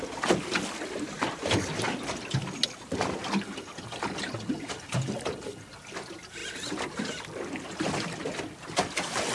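Water slapping and lapping against the hull of a small boat drifting at sea, in irregular splashes.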